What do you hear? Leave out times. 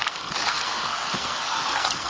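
Kayak on moving river water: a double-bladed paddle dipping and pulling in irregular splashy strokes over a steady rush of flowing water around the hull.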